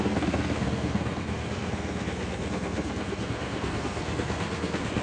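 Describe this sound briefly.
Helicopter hovering overhead with a slung load.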